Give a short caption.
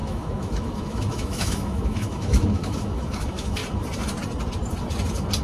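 Cabin noise of a Hayabusa Shinkansen under way: a steady low rumble with scattered light clicks.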